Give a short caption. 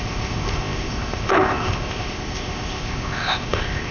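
Pot of chicken-feet soup bubbling at a steady rolling boil.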